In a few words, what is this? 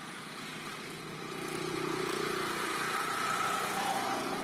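engine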